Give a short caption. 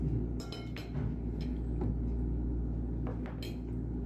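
Forks and spoons clinking and scraping against plates as people eat, with many short sharp clinks scattered throughout, over a steady low hum.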